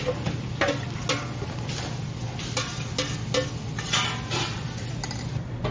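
Metal ladle scraping and clinking against a stainless steel pot as thick pork soup is scraped out of it into a clay pot, in irregular sharp knocks and scrapes. A steady low hum runs underneath.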